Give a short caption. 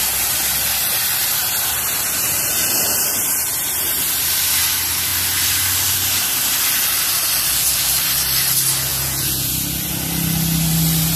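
Steady hiss of a water jet from a hose nozzle spraying into the fins of a window air conditioner's coil, rinsing off foaming cleaner.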